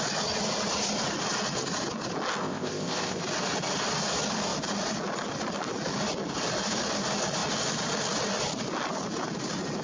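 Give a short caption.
Freight train of autorack cars rolling past on steel wheels: a steady, loud rolling noise from wheels on the rails, with a few clanks.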